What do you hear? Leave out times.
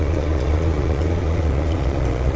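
Truck's diesel engine idling steadily, a low even rumble heard from inside the cab. The engine has just been rebuilt and is still being run in.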